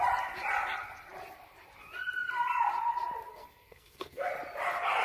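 A dog whining: three long, high-pitched whines, the middle one dropping in pitch partway through.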